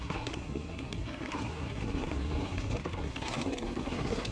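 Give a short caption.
Mountain bike being ridden: a steady hum of tyres rolling over the ground under wind noise on the camera microphone, with a few sharp knocks and rattles from the bike.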